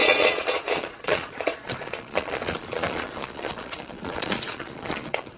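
Dry bone-shaped dog biscuits poured from a bag into a stainless steel bowl, clattering against the metal and each other in a rapid stream of clicks, loudest right at the start.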